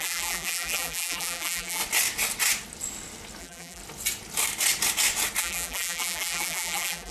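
Salt being ground from a salt mill over a pot, a run of short rasping strokes about three a second, a pause of about a second and a half, then a second, faster run of strokes.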